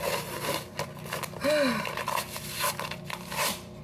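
Paper wrapper being peeled off a can of refrigerated biscuit dough, crinkling and tearing in a string of short bursts.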